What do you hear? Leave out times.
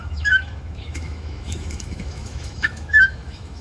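Helmeted guineafowl and doves feeding and squabbling.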